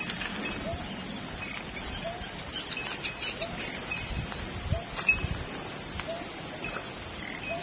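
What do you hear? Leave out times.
Steady, high-pitched chorus of night insects such as crickets.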